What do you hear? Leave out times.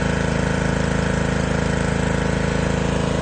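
Honda single-cylinder four-stroke engine on a Ryobi pressure washer running steadily at speed, with the jet of water hissing from the wand.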